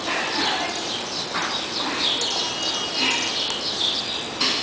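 Eastern gray squirrel scratching and digging in dry wood-chip mulch: rustling, with a sharper scrape about one and a half seconds in and another near the end. Birds chirp faintly in the background.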